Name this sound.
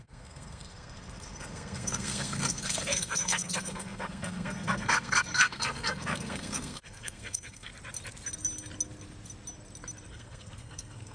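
dog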